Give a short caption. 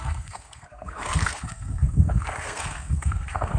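Footsteps wading through shallow muddy water, splashing in uneven surges with the strides, with wind rumbling on the microphone.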